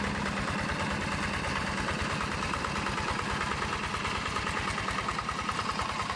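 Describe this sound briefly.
Yanmar TF85 single-cylinder diesel engine of a two-wheel hand tractor running steadily with a rapid, even chugging beat as it works through paddy mud.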